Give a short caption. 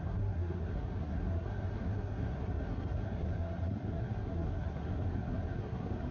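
Electric train running uphill on snow-covered track.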